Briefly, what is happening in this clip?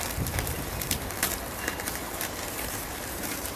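Charcoal fire crackling under meat on a kettle grill, with dripping fat sizzling and popping in sharp little cracks.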